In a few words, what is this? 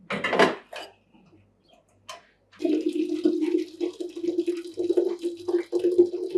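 pouring liquid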